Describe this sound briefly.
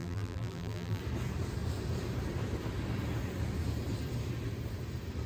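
Freight train rolling past: a steady, loud rumble of steel wheels on rail, with faint repeated clicks.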